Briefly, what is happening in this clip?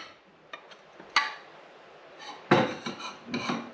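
Ceramic dinner plates clattering and clinking against each other as they are handled and stacked, in short groups of sharp clacks.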